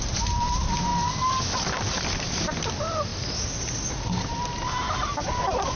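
Hen clucking and giving two long, level whining calls, one near the start and one near the end, with a short rising-and-falling call in between: a hen protesting at being picked up and held, wanting to be put down.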